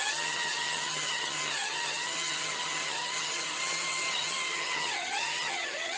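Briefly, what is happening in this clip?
Makita XAU02 36V cordless pole saw's brushless motor and chain running as it cuts an overhead branch, in two runs.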